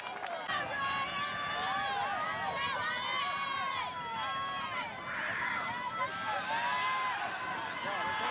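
Football crowd and sideline voices shouting and cheering together, with many overlapping yells throughout.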